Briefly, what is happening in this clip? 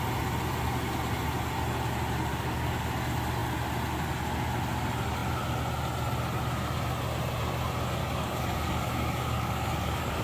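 Zoomlion 100E tracked combine harvester's diesel engine running steadily and loudly as the machine drives on its tracks.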